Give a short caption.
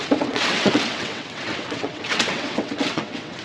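Tissue paper and plastic bags rustling and crinkling as a shoebox and bags are unpacked by hand, with irregular sharper crackles.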